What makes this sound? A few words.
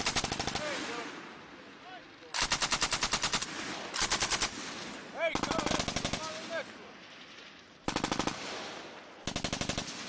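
machine gun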